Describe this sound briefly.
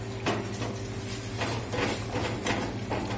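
Steel ladle stirring soup in a stainless-steel pot, clinking against the pot's side a few separate times.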